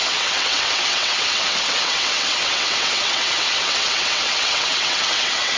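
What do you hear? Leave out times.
Hovering helicopter: a steady, loud rush of rotor and engine noise and wind at the open cabin door, with a faint high whine.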